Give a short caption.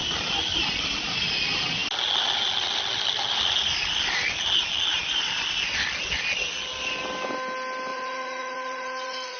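Angle grinder with a sanding disc sanding a wooden beam, its motor whine wavering as the disc is worked over the wood.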